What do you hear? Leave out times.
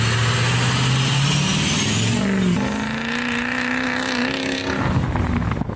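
Car engine revving.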